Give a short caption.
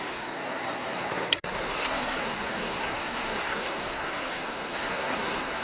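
Steady flowing of a river.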